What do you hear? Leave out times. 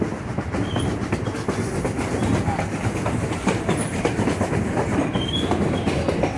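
Narrow-gauge passenger cars of the Durango & Silverton steam train rolling along the track, heard from an open-air car: a steady rumble with rapid clicking from the wheels and rails, and brief high wheel squeals scattered throughout.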